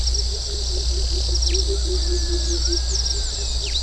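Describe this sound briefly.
Soundscape of many birds chirping, with quick high calls throughout, over a steady low rumble.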